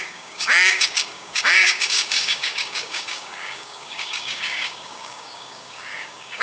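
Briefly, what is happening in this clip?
Live decoy hen duck quacking.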